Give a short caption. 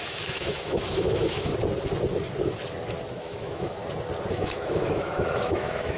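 Wind buffeting the camera microphone.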